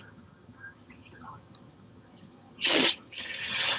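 A person sneezes once, sharply, about three seconds in, followed by a short breathy hiss.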